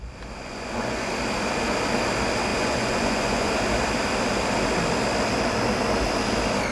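Countertop blender motor switched on, spinning up over about a second, then running steadily with a high whine as it purées cooked cauliflower into mashed cauliflower; near the end it is switched off and the whine falls in pitch as the motor winds down.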